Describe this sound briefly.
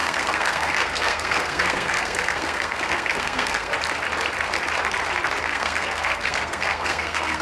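Audience clapping.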